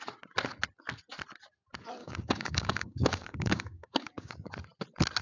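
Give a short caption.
Scuffling feet.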